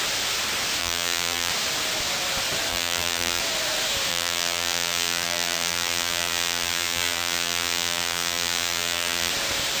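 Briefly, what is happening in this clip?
Spinning ground-firework wheel driven by burning gerbs (spark fountains), giving a steady, loud rushing hiss.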